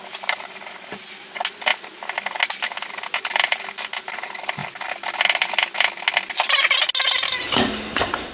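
Small metal clicks and rattles of nuts, washers and a nut driver as nuts are tightened onto the bolts of a wooden motor-mount plate, with a denser stretch of rattling about six and a half seconds in.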